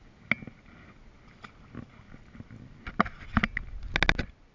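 Handling noise from a hand against the camera: a few scattered knocks, then a quick run of loud bumps and scrapes about four seconds in.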